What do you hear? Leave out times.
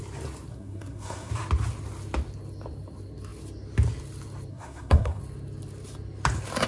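Oiled hands stretching and folding sticky wholegrain bread dough in a stainless steel bowl: about ten soft, irregular slaps and knocks over a faint steady low hum.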